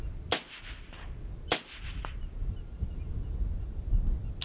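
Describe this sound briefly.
Rifle shots.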